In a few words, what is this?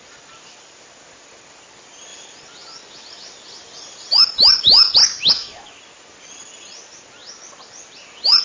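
songbird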